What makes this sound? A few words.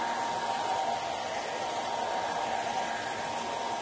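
hair dryer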